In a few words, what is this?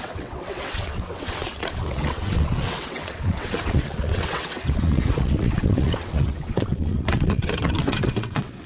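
wind noise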